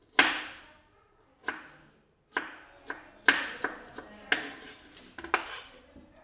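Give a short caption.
Kitchen knife slicing bamboo shoots into strips on a plastic cutting board.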